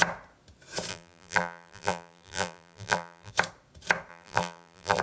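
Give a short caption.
Chef's knife chopping on an end-grain wooden cutting board, slicing and julienning raw potato and carrot.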